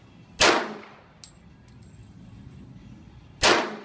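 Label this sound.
pistol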